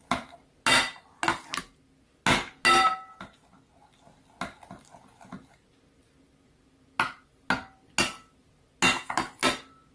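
A metal spoon clinking against a ceramic bowl, about fifteen irregular strikes, some with a short ring, as lumps of cream are crushed and stirred into condensed milk. The strikes thin out for a couple of seconds midway.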